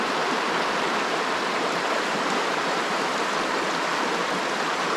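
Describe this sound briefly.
River rapids rushing steadily over shallow rocks.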